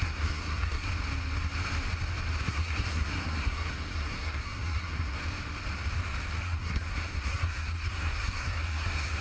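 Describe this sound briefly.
Motorcycle cruising steadily at road speed: engine running under wind rushing over the bike-mounted camera's microphone, a constant loud low rumble.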